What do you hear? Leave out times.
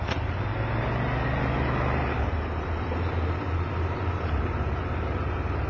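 Motorbike engine running under way with heavy wind and road rush on an on-board camera microphone.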